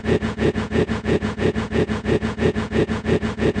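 A faint, steady low hum that pulses evenly about six times a second.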